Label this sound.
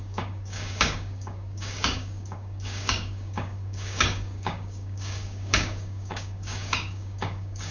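knife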